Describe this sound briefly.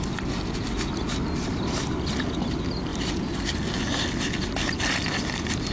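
A puppy eating from a paper bowl in the grass.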